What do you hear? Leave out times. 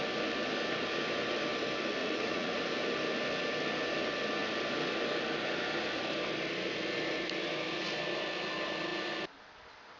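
Electric extractor fan of a homemade workshop exhaust switched on.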